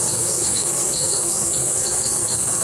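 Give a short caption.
Steady high-pitched trilling of crickets in summer vegetation.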